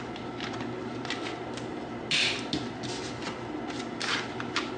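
Plastic cash envelopes being handled and pulled from a ring binder: light rustles and clicks, with one louder rustle about two seconds in and a few smaller ones near the end.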